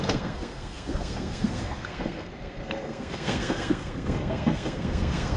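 Wind rumbling on the microphone over choppy water lapping against a small boat's hull, with scattered short splashes and knocks.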